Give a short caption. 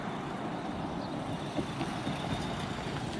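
Steady outdoor rushing noise, like wind or road traffic, with a few faint high chirps. The crossing bell is silent.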